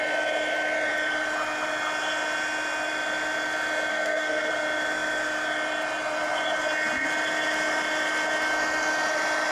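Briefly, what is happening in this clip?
Handheld electric hot-air dryer running steadily with a fan whine, drying wet paint on a pumpkin.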